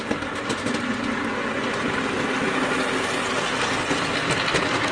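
OO gauge model train running on layout track: a steady, even rumble and hiss with faint, irregular clicks from the wheels.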